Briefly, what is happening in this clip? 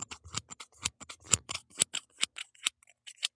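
Barber's scissors snipping hair close to the ear, recorded binaurally. A single snip.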